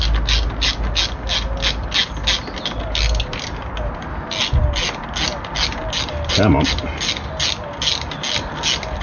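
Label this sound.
ratchet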